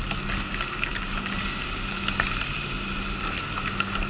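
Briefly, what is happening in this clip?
Wheelchair rolling over paving stones, with a steady whine and scattered clicks and rattles from the bumps.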